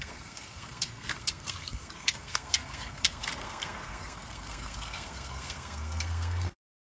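Water trickling in a pet drinking fountain while a golden retriever puppy paws and splashes at it, making many quick sharp splashes over a low hum. The hum swells near the end, then the sound cuts off abruptly.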